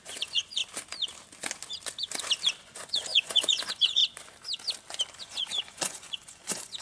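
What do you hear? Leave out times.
Barred Rock chicks peeping in clusters of short, high, falling chirps, over the clicks and rustle of them scratching and pecking in wood shavings.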